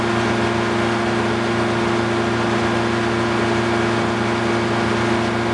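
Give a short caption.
Sawmill's power-unit engine running steadily at constant speed with an even hum, unloaded, with no cut under way.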